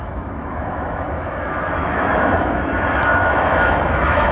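Airbus A321-211 airliner on its takeoff roll at takeoff thrust from its CFM56-5B turbofan engines. The jet noise grows steadily louder as the plane accelerates down the runway toward rotation.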